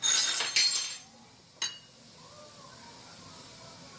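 Stainless steel pot lid clinking against a pot: two ringing clanks in the first second, a lighter tap near two seconds in, and another clink near the end.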